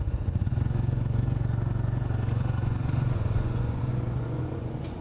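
A vehicle engine running close by, loud and steady, then fading away over the last couple of seconds.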